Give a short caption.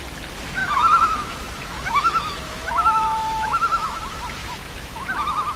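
Common loon calling.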